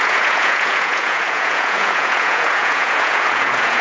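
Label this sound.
crowd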